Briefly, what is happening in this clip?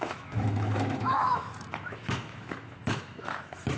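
Basketball dribbled on an asphalt driveway.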